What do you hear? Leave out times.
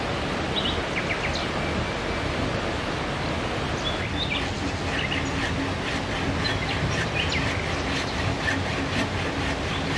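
Steady outdoor background noise with scattered bird chirps.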